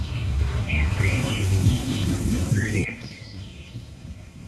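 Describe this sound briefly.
Birds chirping again and again, with a few sharp clicks.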